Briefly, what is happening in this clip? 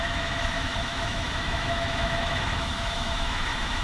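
Wind buffeting the microphone over surf washing onto a sandy shore, a rumbling rush that swells and eases.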